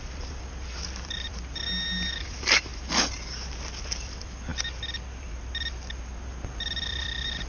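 Garrett AT Max metal detector giving repeated mid-pitched target beeps, some short and a few held longer, as it signals a buried metal target. Two loud, brief noises close together about two and a half seconds in.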